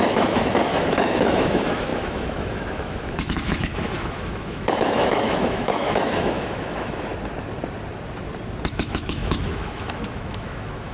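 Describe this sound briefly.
A 500-gram aerial repeater cake firing its shots.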